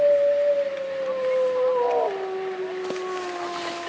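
A dog howling in long, drawn-out notes that slide slowly downward, then drop to a lower held note about halfway through.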